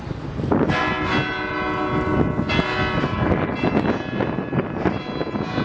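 Church bells begin ringing about a second in, several bells pealing together with fresh strikes every second or two.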